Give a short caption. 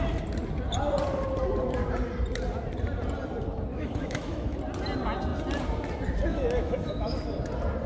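Badminton play on an indoor wooden court: rackets striking the shuttlecock and players' shoes hitting and scuffing the floor, heard as many short, sharp clicks and knocks scattered throughout, over a background of voices in the hall.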